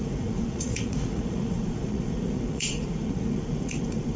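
Scissors snipping craft foam: three short sharp clicks, the loudest a little under three seconds in, over a steady low hum.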